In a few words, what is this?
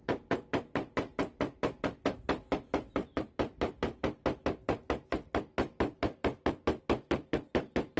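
hammer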